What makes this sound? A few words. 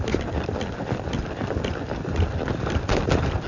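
horse hooves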